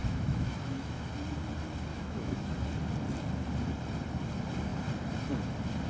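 Steady, low wind rumble on the microphone over the wash of the sea, on the open deck of a sailing ship under way.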